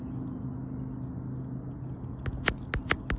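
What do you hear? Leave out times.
Mute swans' bills striking the rock as they peck up seed, making sharp clicks.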